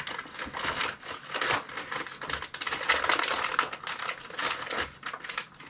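Plastic cable ties being rummaged through and handled, giving irregular rustling and crinkling with many light clicks.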